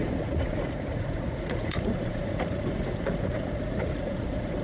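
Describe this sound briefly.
Honda outboard motor running steadily at low trolling speed on a small aluminium boat.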